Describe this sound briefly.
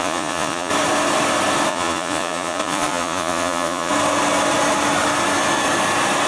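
Bissell BG10 commercial carpet cleaner running with a steady motor whine. Its solution pump is on and the auto-load gasket is held open for a pump spray test.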